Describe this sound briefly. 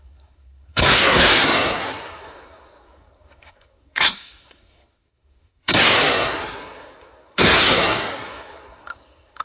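SDS Lynx 12-gauge semi-auto shotgun: metallic clicks of the gun and magazine being handled.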